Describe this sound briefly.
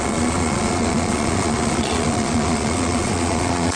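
Steady hum of a standing Amtrak passenger train's air-conditioning and onboard equipment.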